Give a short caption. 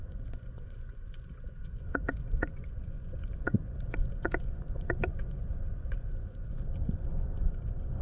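Underwater sound of a diver swimming, recorded from the camera below the surface: a steady low water rumble with scattered sharp clicks.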